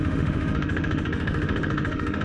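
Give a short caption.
Single-cylinder Kubota diesel engine of a Quick G1000 Boxer hand tractor running steadily under load while it churns a flooded rice paddy.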